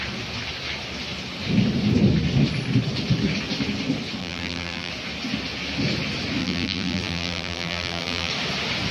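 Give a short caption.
Heavy rain falling steadily on a wet street.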